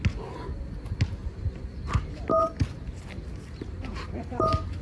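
Dumbbells knocking down onto asphalt during renegade rows: two metallic clanks with a short ring, about two seconds apart, over faint scattered ticks.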